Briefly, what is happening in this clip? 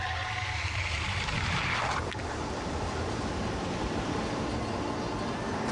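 Ski jumping skis running down an ice-track inrun.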